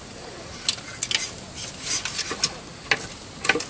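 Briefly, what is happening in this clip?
Chickens clucking softly, among scattered sharp clicks and taps.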